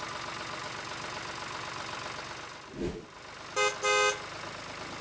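Steady engine-like running of a model walk-behind tractor, dipping briefly about two and a half seconds in, followed by two short horn beeps about three and a half seconds in.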